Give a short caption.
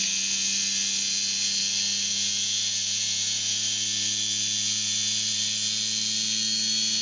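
Pancake electric motor spinning its disc rotor: a steady whir with a strong hiss over it, its low hum slowly rising in pitch as the motor speeds up.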